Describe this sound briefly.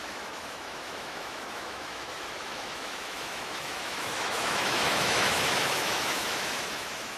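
Sea waves washing on a shore: a steady surf hiss.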